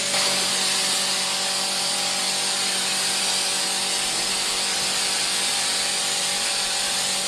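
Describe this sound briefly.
Pressure washer running steadily: the motor and pump hum under the hiss of the high-pressure water jet striking a car's wheel, tyre and body panels.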